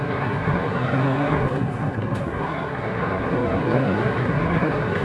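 Diesel engine of an early Odakyu Bus 6000-series city bus running as the bus pulls away from a stop, heard from inside the cabin. The engine note strengthens about a second in, and a faint steady whine comes in briefly past the middle.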